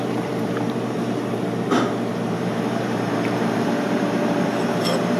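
Steady low hum of room machinery with several steady tones, broken about one and a half seconds in by a single sharp clink of a metal spoon against a ceramic plate, and a fainter click near the end.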